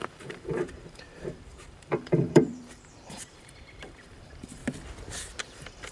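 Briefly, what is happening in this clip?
Metal clinks and knocks of a tractor PTO driveshaft being handled and slid onto a finish mower's gearbox input shaft, ending with the click of the yoke's locking collar seating.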